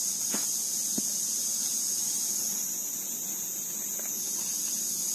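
Steady, high-pitched insect chorus droning without a break, with a couple of faint knocks about half a second in.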